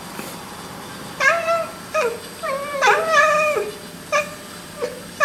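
Oriental Siamese cat chattering at birds: a run of seven or eight short, clipped, chirping calls starting about one and a half seconds in, one of them drawn out a little longer near the middle.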